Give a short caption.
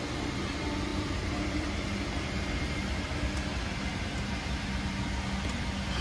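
Steady aircraft cabin noise inside a Boeing 777: a low rumble with a constant hum.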